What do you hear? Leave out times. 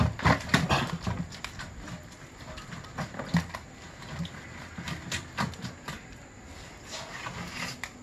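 A catch of live blue crabs and fish being shaken out of a plastic jerry can onto a sack.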